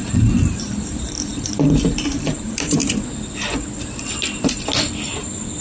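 Light knocks and clicks of latex Foley catheters being handled and moved about on a tabletop, the loudest knock about one and a half seconds in and a quick run of sharp clicks near the end. A faint steady high whine runs underneath.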